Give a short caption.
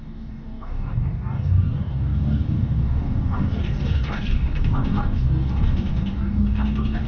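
Inside a 2007 MAN NL313 CNG city bus under way.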